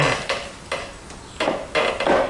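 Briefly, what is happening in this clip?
Hard parts being handled, most likely the removed front indicator unit: a run of irregular sharp clicks and light knocks.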